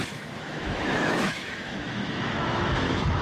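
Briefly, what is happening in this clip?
A string of high-performance sports cars passing close by at speed, one after another, engines at high revs.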